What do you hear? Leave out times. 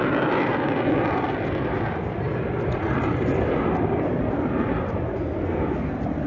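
Engine noise of a display aircraft flying overhead: a continuous loud rumble that swells and eases a little.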